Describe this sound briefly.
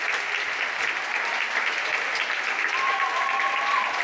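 Audience applauding steadily, with a few voices cheering over the clapping.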